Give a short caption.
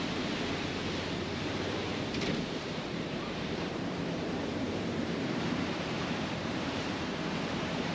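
Steady rush of wind and churning water on the open deck of a moving cruise boat, with wind buffeting the microphone.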